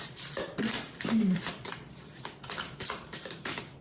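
A deck of tarot cards being shuffled by hand: a quick, uneven run of card slaps and clicks that thins out near the end.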